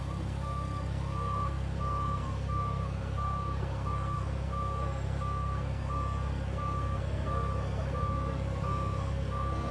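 Heavy equipment's reversing alarm beeping steadily, about three beeps every two seconds, over the low, steady running of a diesel engine.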